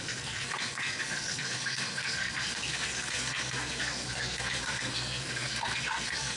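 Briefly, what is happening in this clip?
Thin breaded chicken fillets frying in hot oil in a pan: a steady sizzle with many small crackles.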